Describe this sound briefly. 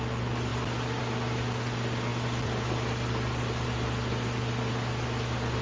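A fan motor running, a steady low electric hum with a buzz above it and a soft hiss.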